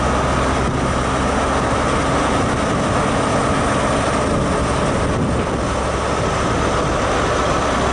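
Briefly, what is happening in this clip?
Diesel InterCity 125 (HST) trains at a station. First a rushing noise as a power car moves past, with wind on the microphone.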